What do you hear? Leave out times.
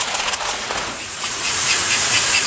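American Flyer S gauge model trains running: a steady rumble and hiss of wheels on track and locomotive motors.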